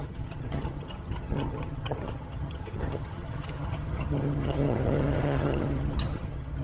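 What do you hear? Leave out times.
Close-up chewing of crispy baked pork belly skin.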